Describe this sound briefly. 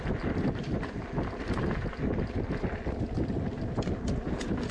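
Strong wind buffeting the microphone of a rider on a moving e-bike, a steady rumbling roar, with a few short knocks and rattles scattered through it.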